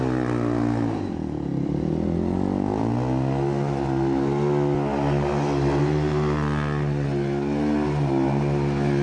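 Sport quad's engine held at high revs while it spins donuts on wet concrete. The pitch drops briefly about one and a half seconds in, then climbs back and holds high, wavering slightly as the throttle is worked.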